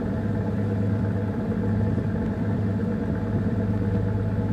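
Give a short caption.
Steady drone of a bunker tanker's diesel engine running while the ship is under way, a deep hum with a constant pitch.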